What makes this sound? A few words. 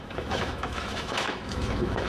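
footsteps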